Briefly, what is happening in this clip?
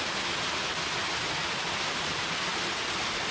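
Many thin streams of water pouring off the top of a stone wall and splashing into a shallow pool, a steady rushing patter.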